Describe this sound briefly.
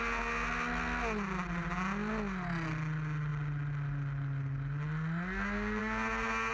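A 50cc two-stroke racing scooter engine at full throttle.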